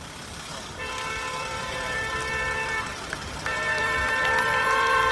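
Car horns sounding long held blasts, starting about a second in and again after a short break, over the low rumble of street traffic.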